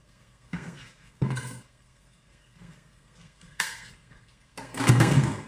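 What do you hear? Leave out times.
Kitchen handling sounds: scattered clinks and knocks of a small tin and a spoon against a steel cooking pot.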